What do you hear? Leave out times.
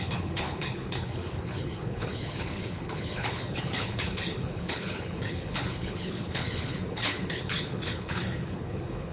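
Metal utensils clacking against a hibachi griddle.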